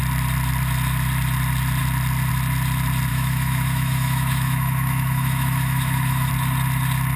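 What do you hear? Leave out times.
A motor vehicle's engine running steadily at road speed.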